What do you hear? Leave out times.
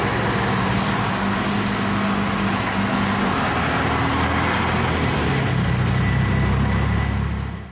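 Car engines running steadily with road noise as lowered VW Golf Mk2s drive slowly past.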